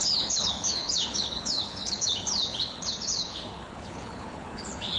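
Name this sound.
songbird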